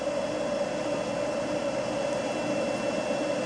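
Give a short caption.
Steady droning hum with a hiss over it, unchanging throughout, with no knocks or clicks.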